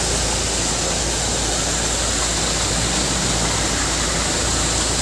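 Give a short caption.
Floodwater rushing across a road surface and churning over rocks as a steady rush of water, with a low steady hum underneath.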